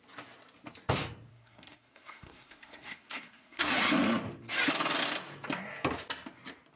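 Bostitch cordless impact driver hammering pocket-hole screws into wood in bursts of about a second each, one short burst about half a second in and three longer ones in the second half.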